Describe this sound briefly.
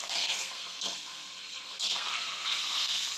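Pieces of tilapia sizzling in hot oil in a wok.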